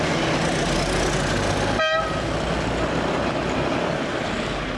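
Road noise from a vehicle driving along a city street, with one short car-horn toot about two seconds in. The road noise slowly gets quieter after the horn.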